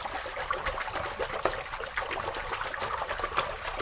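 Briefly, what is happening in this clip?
Water trickling steadily, a dense even patter of small splashy clicks.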